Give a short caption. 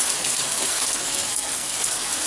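Steady rain falling on leafy plants, a constant hiss dotted with many close individual drops ticking.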